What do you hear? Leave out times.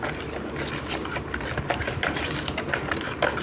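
Silicone-coated wire whisk beating a thin oily liquid in a plastic bowl, its wires clicking and tapping against the bowl in quick, irregular strokes.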